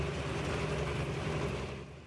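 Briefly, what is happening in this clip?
Turbocharged diesel pulling tractor running at full throttle under load, its pitch wavering.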